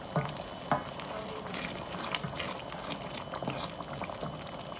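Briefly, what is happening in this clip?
Spicy butter seafood boil sauce simmering in a stainless steel pot, a steady bubbling hiss.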